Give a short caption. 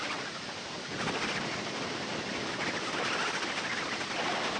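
Muddy floodwater of the swollen Shimanto River rushing and churning, a loud steady noise with a crackling texture. It swells and eases a little now and then.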